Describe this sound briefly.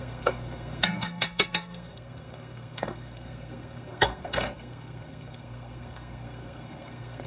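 Metal spatula scraping and knocking against an enameled Dutch oven while ground turkey is stirred, with a steady sizzle of the meat frying underneath.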